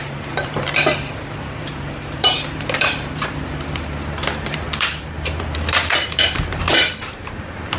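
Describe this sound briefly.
Tableware handled during a meal.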